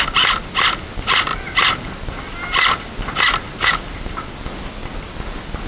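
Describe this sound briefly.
Airsoft rifle firing single shots in quick strings.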